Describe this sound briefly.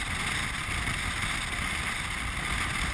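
Land yacht running fast across a hard dry lake bed: steady wind rushing over the camera microphone over a low rumble from the wheels rolling on the playa.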